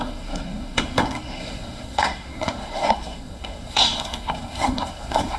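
Irregular clicks and light knocks of a wrench working loose the half-inch bowl nut under a Tecumseh lawn mower engine's carburetor, to drain a fuel sample.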